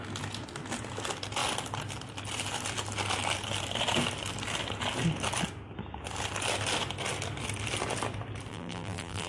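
Clear plastic wrapping crinkling and crackling irregularly as hands work to open it, with a short pause about five and a half seconds in.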